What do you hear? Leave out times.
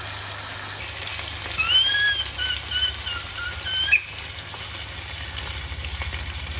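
Beef steaks and garlic cloves sizzling as they fry in a nonstick pan, stirred and turned with chopsticks.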